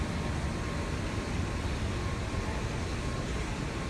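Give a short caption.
Steady rushing room noise of an indoor spa pool hall, with a faint steady high tone running through it.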